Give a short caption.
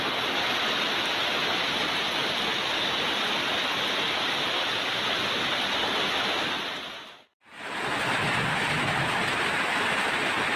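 Heavy rain pouring steadily onto banana leaves and forest foliage, a dense even hiss of falling water.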